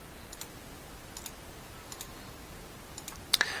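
A few faint, scattered computer mouse clicks over low room hiss, with a sharper click near the end.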